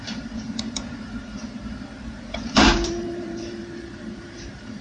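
A single sharp knock a little under three seconds in, as if a hard object was struck or set down, leaving a short ringing tone that fades over about two seconds. A few faint clicks come before it.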